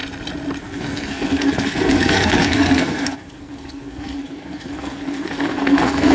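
Mountain bike coasting past, its rear hub ratchet buzzing and its tyres rushing over grass and dirt. It grows louder as it closes in, about two and a half seconds in and again near the end, and each time cuts off suddenly.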